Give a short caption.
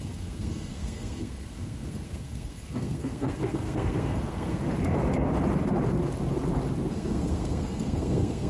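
Thunder rolling over steady rain.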